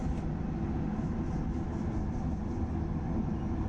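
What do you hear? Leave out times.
Iyo Railway 700-series electric train running along the line, heard from inside the car just behind the driver's cab: a steady noise of traction motors and wheels on the rails.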